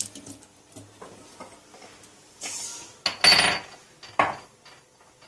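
A running tap stops right at the start, then kitchenware clinks and knocks on a stone countertop: a few light clicks, with short clatters near the middle, the loudest about three and a half seconds in, as a small ceramic spice pot is picked up and handled.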